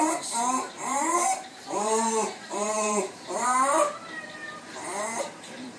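West Highland white terrier whining, a run of about six short calls, each rising then falling in pitch; the calls grow weaker after about four seconds.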